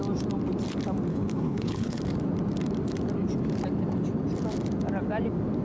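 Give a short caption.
Steady, loud airliner cabin noise in flight.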